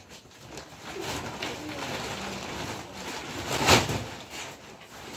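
Low bird calls, with a single sharp knock about three and a half seconds in.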